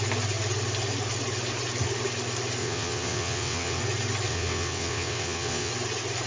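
A steady low electrical hum with a faint even pulse, from a cooker or kitchen appliance, over a soft hiss of chicken gizzards, onion and garlic sautéing in a wok.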